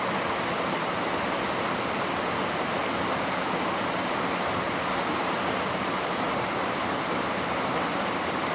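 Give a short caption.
Fast-flowing river water rushing steadily and loudly, an even wash of noise with no break.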